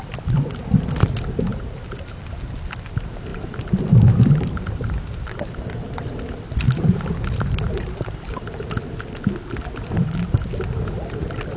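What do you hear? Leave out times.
Underwater sound picked up by a camera in shallow reef water.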